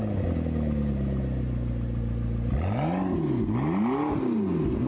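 Car engine idling steadily, then revved up and down three times in quick succession from about halfway through.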